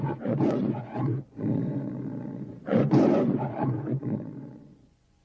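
The MGM studio logo's lion roaring: loud roars at the start and again about two and a half seconds in, with a weaker one between, fading out shortly before the end.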